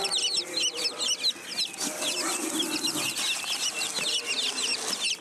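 A boxful of silkie and bantam chicks peeping constantly: many short, high chirps overlapping, each one falling in pitch.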